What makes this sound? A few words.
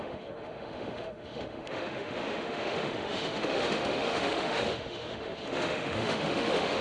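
wind noise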